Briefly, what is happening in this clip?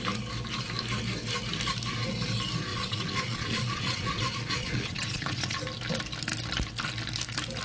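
Butter and a little oil sizzling and bubbling hard in a small saucepan, heated until very hot, with a metal spoon stirring through it. A dense, steady crackle of fine pops.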